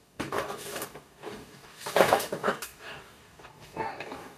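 Rummaging and handling objects on a hard surface: a few knocks and rustles, with a louder clatter around two seconds in.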